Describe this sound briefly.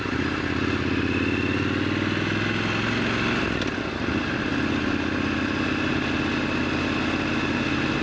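Triumph Scrambler 1200 XC's 1200 cc parallel-twin engine under way in city traffic, rising and falling in pitch with the throttle. Its pitch dips briefly several times as it shifts gear.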